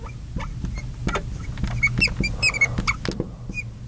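Marker squeaking and tapping on a glass lightboard as words are written: a run of short, high squeaks and light ticks over a steady low hum.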